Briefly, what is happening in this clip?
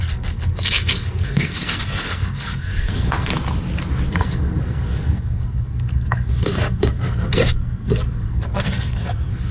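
Plastic Easter eggs and household objects being handled and set down: scattered light clicks, taps and scrapes, with a steady low hum underneath.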